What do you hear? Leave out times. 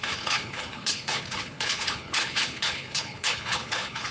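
Gym cable machine in use for overhead triceps extensions: the weight-stack plates clink and the cable and pulleys click over and over with each rep, over a steady low hum.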